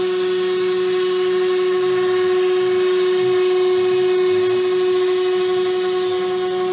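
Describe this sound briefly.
Laguna CNC router's spindle running at high speed with a steady high whine, held at one pitch, before it cuts the rosette pocket and sound hole in a guitar top.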